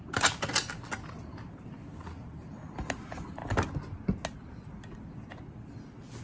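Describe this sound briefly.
Eating lobster: irregular crisp clicks, smacks and crackly clusters of chewing.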